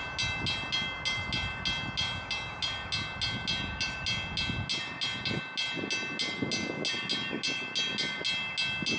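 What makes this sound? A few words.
steam whistle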